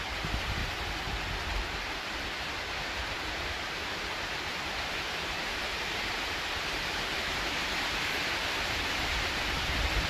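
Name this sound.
rustling leaves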